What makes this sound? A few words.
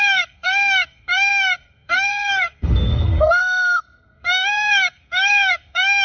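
peacock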